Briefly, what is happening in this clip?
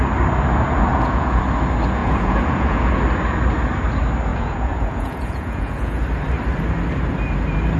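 Steady city traffic noise: a continuous low rumble of car engines and tyres, with no single vehicle standing out.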